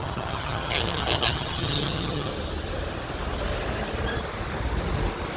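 Street traffic noise: a steady low rumble of road vehicles, with a brief hissing rush about half a second in that lasts about a second.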